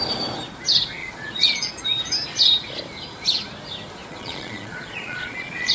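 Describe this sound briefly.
Garden birds calling.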